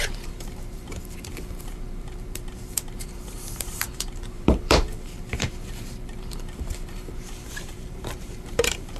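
Trading cards being handled and set down on a table: a few light taps and clicks, the loudest pair about four and a half seconds in, over a faint steady hum.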